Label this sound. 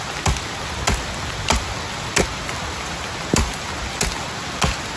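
chopping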